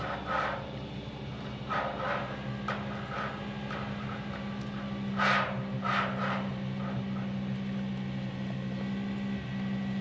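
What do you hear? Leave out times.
Tow truck's engine running steadily while its winch draws the cable tight.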